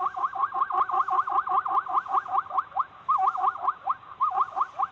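A rapid series of repeated yelping animal calls, about six a second, each sliding up and down in pitch, broken by short pauses in the second half.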